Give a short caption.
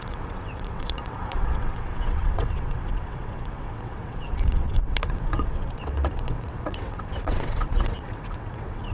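Wind buffeting the microphone in irregular gusts over a steady outdoor background rumble, with scattered light clicks and taps.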